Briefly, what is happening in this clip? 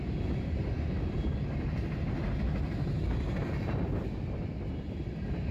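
Coal train's open-top cars rolling steadily past at close range, their steel wheels clattering over the rails.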